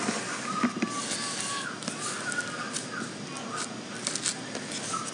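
Fluffy slime with foam beads being scooped up and squished by hand, with a few soft clicks and small crackles. A faint, wavering high squeak runs through the middle.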